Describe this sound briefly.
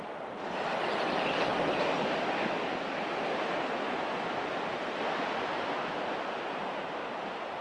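Small waves washing up a sandy shore.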